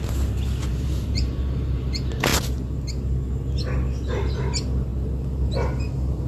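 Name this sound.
bird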